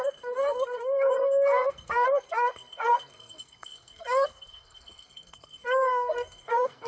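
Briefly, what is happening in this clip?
A pack of beagles baying on a rabbit's trail.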